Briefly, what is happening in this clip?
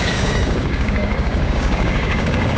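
Boeing Chinook tandem-rotor helicopter flying low: a loud, steady, rapid chop from its two rotors with a thin high turbine whine over it that wavers slightly in pitch.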